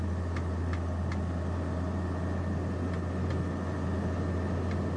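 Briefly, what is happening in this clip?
Diesel engine of a milk tanker lorry running steadily under way, heard from inside the cab.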